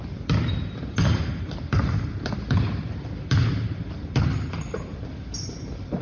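A basketball dribbled on a hardwood gym floor: steady bounces about every three-quarters of a second, each thud echoing in the gym. The bouncing stops about four and a half seconds in.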